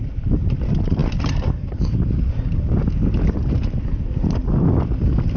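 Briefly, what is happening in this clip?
Mountain bike rolling fast down a rough dirt and rock trail: tyres rumbling over the ground, wind buffeting the microphone, and frequent clacks and rattles from the bike over bumps and rocks.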